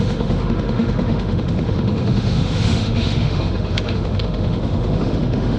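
Outboard motor idling steadily, a low even hum.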